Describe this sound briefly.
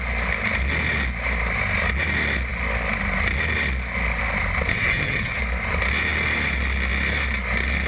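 Small go-kart (champ buggy) engine running hard close to the microphone.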